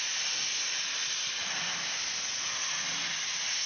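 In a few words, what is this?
steam locomotive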